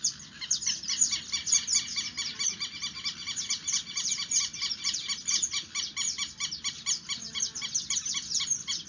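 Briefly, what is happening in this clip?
Buff-necked ibis calling in a long, fast run of loud repeated calls.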